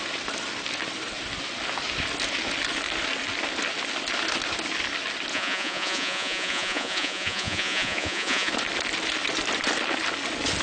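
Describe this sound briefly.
Mountain bike tyres rolling over a dirt track with loose stones: a steady crackling rush dotted with many small clicks and knocks from the bike.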